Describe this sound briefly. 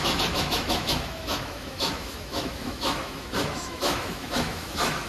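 Victorian Railways R class steam locomotive R707 pulling away with its train: sharp exhaust chuffs over a steam hiss.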